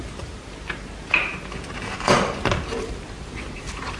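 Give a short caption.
Irregular clicks, taps and knocks as a Tonka T6 toy bulldozer's rubber tracks are worked over its wheels and its pressed-steel track frames are handled.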